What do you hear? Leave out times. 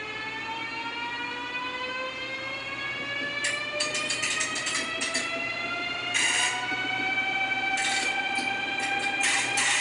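CRH380 high-speed train's traction motors whining as the train accelerates.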